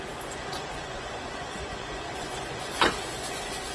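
Steady low room hiss, with one short, sharp click about three seconds in.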